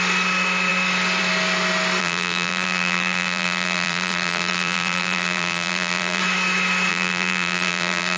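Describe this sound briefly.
Small gas chainsaw running at a steady high throttle, its chain cutting feather lines into a small wooden owl carving.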